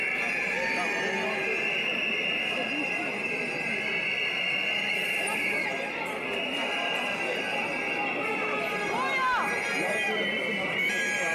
Protests in Zagreb, 3 March (1) - against institutional corruption
up to 10.000 protesters demanding elections and shouting: everybody to the streets! let's go to the HDZ headquarters! (HDZ is the rulling conservative party)